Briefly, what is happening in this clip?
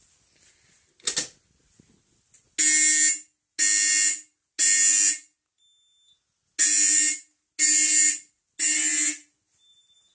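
Simplex 4051 fire alarm horn sounding in the Code 3 temporal pattern.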